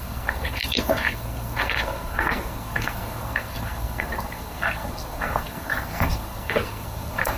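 Footsteps in sandals crunching and clicking on a stony trail, about two steps a second, the sharpest crunches about half a second in.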